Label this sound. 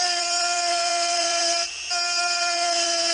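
rotary tool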